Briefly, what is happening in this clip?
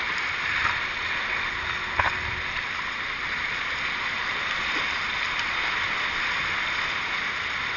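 Sea water washing and sloshing around a kayak in ocean swell, a steady hiss, with a few sharp knocks now and then.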